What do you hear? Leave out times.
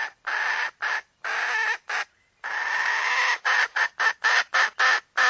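Hen red junglefowl cackling.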